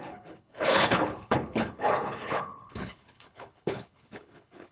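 Rusty steel scraping and clanking as the leveling frame on the back of a disc harrow is dragged off: a couple of rough scrapes and several sharp metal knocks.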